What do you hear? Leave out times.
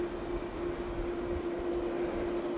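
Airbus A330-200's twin GE CF6-80E1 turbofans running at taxi idle as the airliner rolls past.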